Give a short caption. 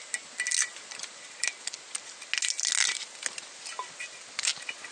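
Ice cubes in a camp cup crackling and snapping as they sit.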